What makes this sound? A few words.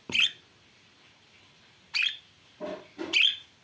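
budgerigar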